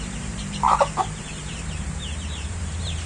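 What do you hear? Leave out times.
Chickens clucking.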